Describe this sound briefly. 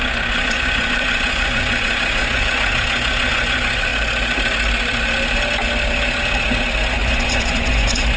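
Land Rover Discovery TD5's five-cylinder turbodiesel engine running steadily as the vehicle drives slowly, heard close to the front wheel.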